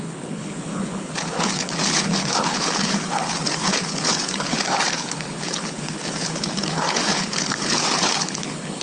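Crinkling and rustling of a plastic soft-bait package and tackle bag being handled, in quick irregular crackles starting about one and a half seconds in.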